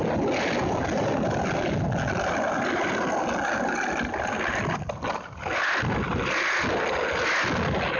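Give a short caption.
Wheels rolling over rough, cracked, grit-strewn asphalt.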